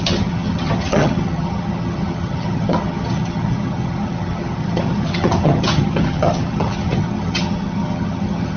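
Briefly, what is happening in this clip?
A steady low electrical hum throughout, with a handful of light taps and knocks scattered through it as a cat paws at a mirrored door.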